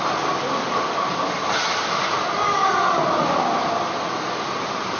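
Plarail battery-powered toy trains running on plastic track, a steady mechanical running noise of several small trains together, with one sharp click just under two seconds in.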